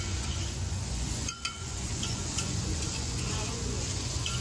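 Food sizzling on a street-stall dosa griddle, with scattered short clicks from utensils working it and a steady low rumble underneath.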